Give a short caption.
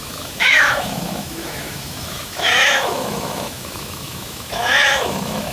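Domestic cat making an odd, strange-sounding meow over and over.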